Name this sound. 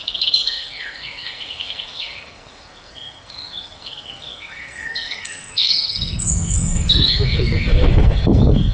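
songbird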